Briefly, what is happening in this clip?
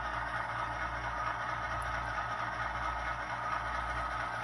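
ESU LokSound decoder in a Walthers HO-scale EMD SW1 model switcher playing the diesel engine sound through the model's small speaker, running steadily as the locomotive moves slowly.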